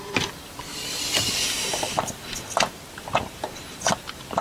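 Mouth suction on a loose vacuum pipe to a distributor's vacuum advance unit, testing that the diaphragm pulls the breaker plate. A breathy hiss of air drawn through the pipe lasts about a second and a half. It is followed by about five sharp clicks, roughly one every half second.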